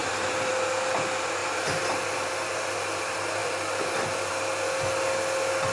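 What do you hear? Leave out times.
Canister vacuum cleaner running steadily with a constant whine, its hose wand sucking dust and debris from between floor joists.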